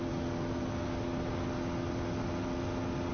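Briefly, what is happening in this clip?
Motorcycle engine running at steady high revs at speed, with heavy wind rush on a helmet-mounted microphone.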